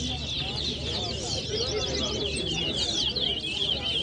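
Caged towa towa seed finches singing in a contest: a fast, unbroken stream of high, quick twittering notes, with a murmur of crowd voices underneath.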